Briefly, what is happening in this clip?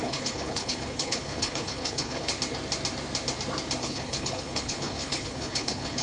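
Aquarium pump running: a steady low hum with a fast, even rattle over it.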